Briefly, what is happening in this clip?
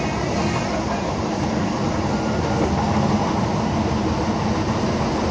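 Docklands Light Railway train running along the track, heard from inside the car: a steady rumble of wheels and running gear.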